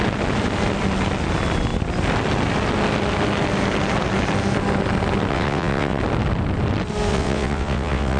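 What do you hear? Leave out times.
DJI Phantom 2 quadcopter's electric motors and propellers buzzing steadily in flight, the pitch swooping up and down briefly a few times as the rotor speeds change, with wind noise on the onboard GoPro's microphone.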